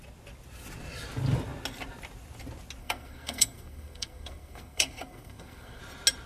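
A few sharp metallic clicks and taps as a hand handles parts on the transmission's torque-tube ball housing, with a duller knock about one and a half seconds in. The sound cuts out just before the end.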